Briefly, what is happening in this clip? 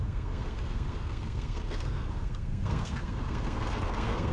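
A Norco Fluid FS3 full-suspension mountain bike ridden fast downhill on a dirt trail: tyres running over loose ground and the bike rattling, with frequent knocks. Heavy wind noise buffets the microphone throughout.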